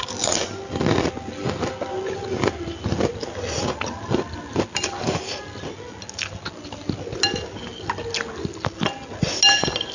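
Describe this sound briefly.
Close-miked chewing, with several loud, crisp crunches of bitten krupuk crackers.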